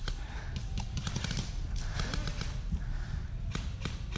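Airsoft gunfire: scattered sharp snaps coming at irregular intervals, over a steady low rumble.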